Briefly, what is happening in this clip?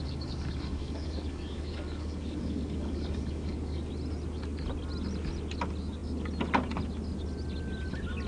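Outdoor ambience of many small birds chirping over a steady low hum.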